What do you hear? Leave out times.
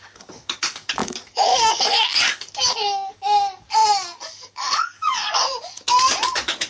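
Baby laughing hard in long runs of belly laughs and squeals. Between the laughs an adult claps his hands, the sharp claps that set the baby off.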